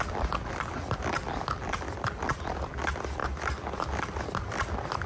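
Horse's hooves clip-clopping at a steady walk, a regular beat of about three to four hoof strikes a second.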